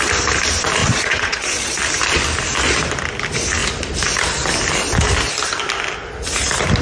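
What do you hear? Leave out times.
Aerosol spray paint can hissing as red paint is sprayed onto a wall for a graffiti throwie, in long sprays broken by runs of short spurts.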